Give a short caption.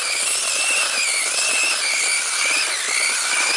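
RC stunt car spinning its wheels on concrete.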